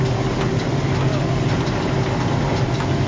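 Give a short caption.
Machinery of a working electric grain mill running steadily: the roller mills and other milling machines make a constant loud drone with a steady low hum and a higher hum above it.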